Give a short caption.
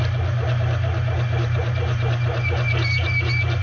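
Milling machine spindle turning a 15/16-inch Silver & Deming drill at about 210 rpm, cutting a hole in metal held in the vise: a steady motor hum under a high squealing chatter from the drill's cutting edges.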